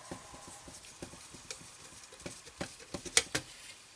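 Light irregular clicks and taps of a screwdriver and small screws against the sheet-metal bottom plate of a floppy disk drive as the plate is screwed back on, with a quick run of sharper clicks a little past three seconds in.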